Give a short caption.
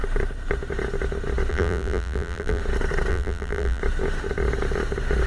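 Honda NC750X parallel-twin engine running at low speed off-road, overlaid with frequent small knocks and rattles from the rough dirt track.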